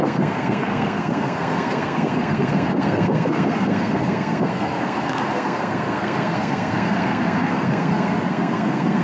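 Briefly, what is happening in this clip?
Jet airliner engines at takeoff power, heard as a steady, broad rumble with gusts of wind buffeting the microphone.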